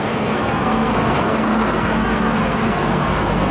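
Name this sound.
traffic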